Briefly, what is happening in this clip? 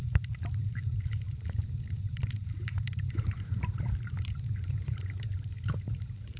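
Muffled underwater sound from a submerged camera: a steady low rumble of water moving past it.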